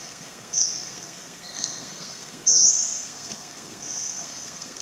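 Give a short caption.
Birds chirping in a forest.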